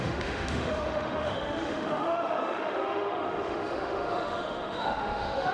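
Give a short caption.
Futsal play echoing in a large sports hall: the ball being kicked.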